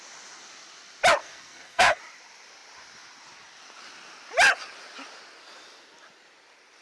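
A sprocker spaniel barking three times, loud and sharp: two barks close together about a second in, then a third a few seconds later.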